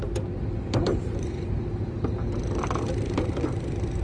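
Foosball table in play: several sharp clacks, irregularly spaced, as the plastic figures on the rods strike the ball. A steady hum runs underneath.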